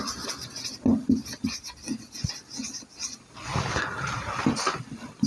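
Marker pen writing on a whiteboard: faint taps of the tip against the board about a second in, then a run of rubbing, squeaky strokes near the end.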